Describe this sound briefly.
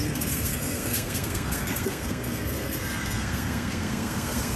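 Street traffic.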